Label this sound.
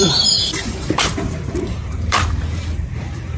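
food dropping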